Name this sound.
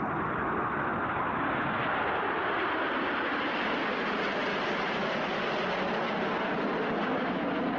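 jet aircraft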